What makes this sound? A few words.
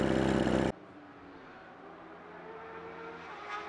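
motorcycle engine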